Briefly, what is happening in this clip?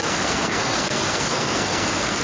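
Steady rain falling, with a few sharp single drop hits standing out.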